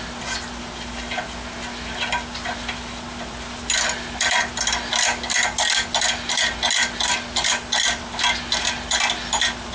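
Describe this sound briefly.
Metal bolt parts clicking as they are turned and handled by hand at a bench vise.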